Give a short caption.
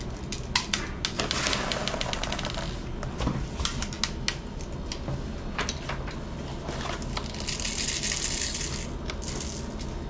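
Plastic airsoft BBs clicking and rattling as they are handled and loaded into the magazine of a Lancer Tactical compact M4 airsoft rifle.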